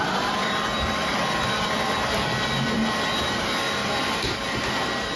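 Electric blow dryer running, a loud steady rush of air with a whine in it, drying a dog's wet coat after a bath. It starts abruptly and cuts off near the end.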